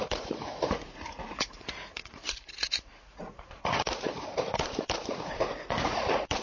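A string of about ten semi-automatic pistol shots fired close by, unevenly spaced roughly half a second to a second apart.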